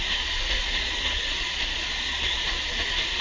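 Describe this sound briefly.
Steady, high-pitched insect chorus in tropical forest: an unbroken hiss-like drone with no change in level.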